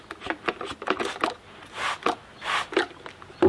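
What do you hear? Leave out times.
Hand-sanding a resin-cast banksia pod knife handle with abrasive paper. Irregular scraping strokes and a few sharp taps come first.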